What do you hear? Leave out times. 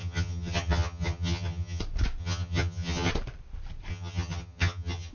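A tarot deck being shuffled by hand: a quick, irregular run of card flicks and rustles.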